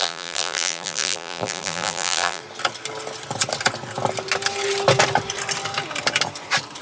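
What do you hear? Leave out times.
Hands working inside an open desktop PC case, handling cables and parts: irregular clicks, taps and light rattles of plastic and metal.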